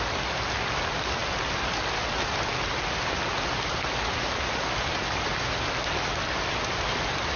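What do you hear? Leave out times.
Steady rain falling, an even hiss with a few louder single drops ticking through it.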